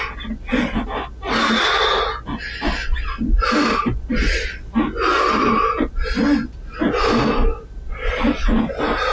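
A man breathing hard with the effort of swinging a clubbell: quick, noisy breaths in and out, about one to two a second.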